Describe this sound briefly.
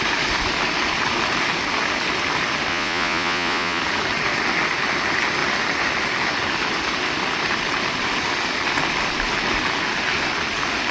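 Heavy rain falling steadily.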